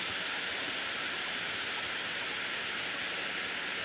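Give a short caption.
Steady rain falling on palm fronds and leafy trees: an even, unbroken hiss.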